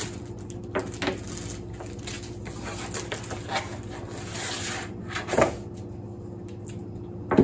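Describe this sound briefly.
Plastic packaging bags crinkling and rustling as a laptop's cables and accessories are unwrapped, in several bouts. Scattered clicks and knocks of items set down on a table.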